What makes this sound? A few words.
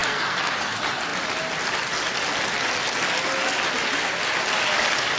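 applause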